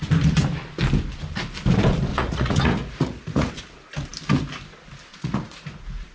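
Irregular knocks and thumps in a small room, several in quick succession in the first half and sparser after.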